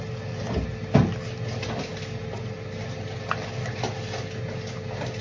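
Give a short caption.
A steady low mechanical hum, with a few light knocks and clinks of things being handled in a kitchen.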